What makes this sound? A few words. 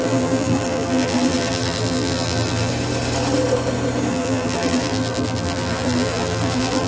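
drill press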